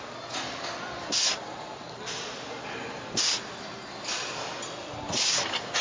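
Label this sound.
breathing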